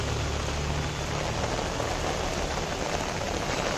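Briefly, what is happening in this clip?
Heavy rain falling steadily on a street and pavement, an even hiss of rain.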